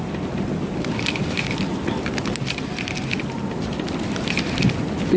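Spinning reel being wound in against a heavy load on the line, its faint irregular ticking over steady wind and water noise; a short exclamation near the end.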